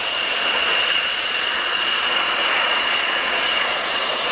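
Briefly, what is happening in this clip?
F-16 fighter jet engine.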